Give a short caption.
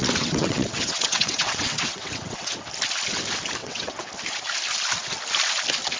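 Wind buffeting the microphone.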